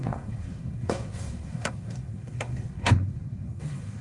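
Footsteps on a hard floor, a light click roughly every three-quarters of a second, over a steady low hum.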